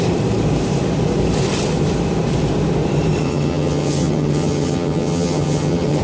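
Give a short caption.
Inside an R142 subway car running on the rails: a steady rumble of wheels and motors, with scattered clicks and a faint squeal of wheels.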